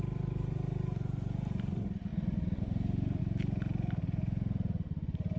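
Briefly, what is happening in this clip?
125cc pit bike's single-cylinder engine running under load on a rough trail, its pitch rising and falling again and again as the throttle is opened and closed, with brief drops as the rider backs off.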